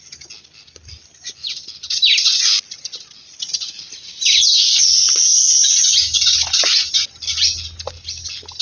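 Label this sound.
birds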